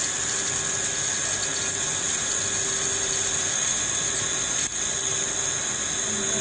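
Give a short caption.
Wire-cut EDM machine running a cut, with coolant flowing over the workpiece: a steady hiss over a low steady hum.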